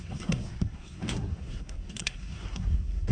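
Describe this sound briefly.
Wind and water rumble on a kayak, with scattered knocks and clicks from gear being handled against the hull.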